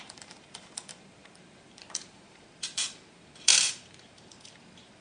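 Hand screwdriver driving mounting screws into a hard drive in a NAS drive bay: a scatter of small, quiet metallic clicks and ticks, with one louder short rasp a little past three and a half seconds in.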